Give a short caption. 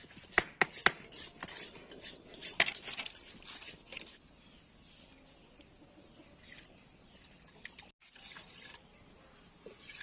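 Firewood cracking and knocking at a wood fire under a clay pot, as sharp irregular clicks.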